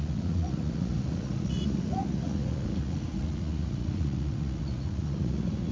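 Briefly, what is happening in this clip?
Several cruiser motorcycle engines running in a slow group ride through road traffic, a steady low rumble.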